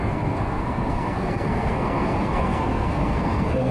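Steady rumble of passing road traffic, with wind buffeting the microphone.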